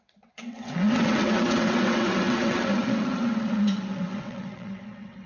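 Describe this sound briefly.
Grizzly G0710 1 HP wall-mount dust collector's blower switched on for a test run, unmounted with its inlet and outlet open.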